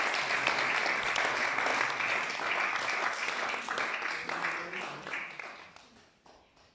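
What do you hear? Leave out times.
Audience applauding steadily.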